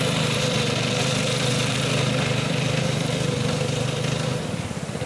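Go-kart's 3.5 hp Briggs & Stratton single-cylinder four-stroke engine running steadily, growing fainter as the kart drives away.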